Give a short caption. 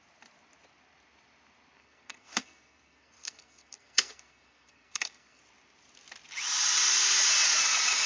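A power drill with a hole saw boring through wood shingle siding to open an access hole for blowing dense-pack cellulose into the wall: a loud high whine in two runs.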